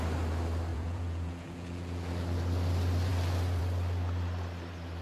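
Water rushing and spraying as a Chevrolet Silverado ZR2 pickup ploughs through a shallow stream crossing, over a steady low hum.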